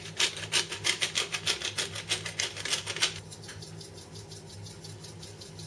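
Hand-twisted pepper mill grinding over sliced potato and onion, a quick run of grating strokes, about five a second, that turn fainter a little past halfway.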